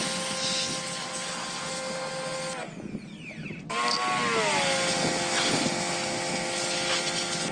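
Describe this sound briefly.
Handheld electric power tool whining in several long runs with short stops between them.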